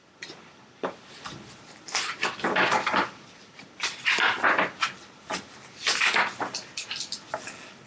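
Handling noises close to the microphone: three bursts of rustling and clicking, about two, four and six seconds in, with a few single ticks between.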